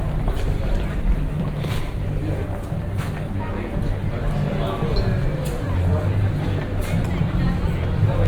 Athens, district near Acropolis - evening walk
(binaural) walking around narrow streets in a district at the foot of Acropolis. Passing by souvenir shops, restaurants and cafes. some empty, some buzzing with conversations. (sony d50 + luhd pm-01 bins)